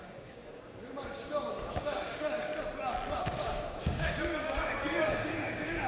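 Several dull thuds from boxers moving and sparring on the ring floor, with men's voices calling out in a large, echoing sports hall.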